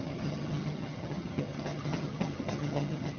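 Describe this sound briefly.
A diesel-hauled passenger train passing close by.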